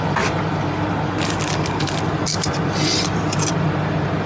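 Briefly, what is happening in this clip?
Steady low hum in the room, with a few short crinkles and rustles of trading-card packs and cards being handled.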